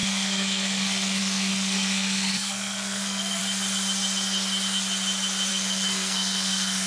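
Festool Pro 5 LTD random orbital sander running steadily on a wooden board, with the Festool CT-SYS dust extractor drawing through its hose. The extractor is in auto mode, switched on by the sander's trigger.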